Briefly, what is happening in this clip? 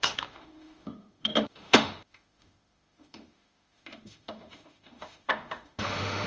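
A few sharp clinks and knocks of steel being handled.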